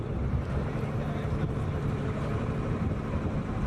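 A ferry boat's engine running with a steady low hum, with people talking around it.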